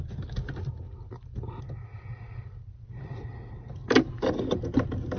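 Plastic electrical connectors being handled and snapped back on under a car's dashboard: scattered small clicks and rattles, with one sharp click a little over three and a half seconds in. A steady low hum runs underneath.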